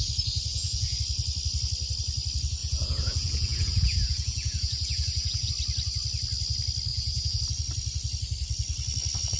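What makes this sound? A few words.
insects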